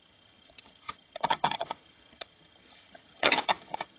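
A flathead screwdriver clicking and scraping against the gear-shift boot's ring as it pries up the boot's retaining tabs. There are a few single clicks, then two quick clusters of clicks, about one and a half seconds in and again near the end.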